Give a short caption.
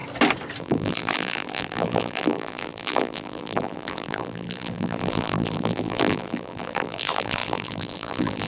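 Irregular knocks, clatter and splashing aboard a small fishing boat at sea.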